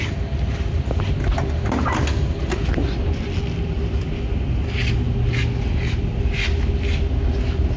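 Car door of a 1967 Chevrolet Impala unlatched and swung open with a short clatter about two seconds in, followed by a few soft scuffs, over a steady low background hum.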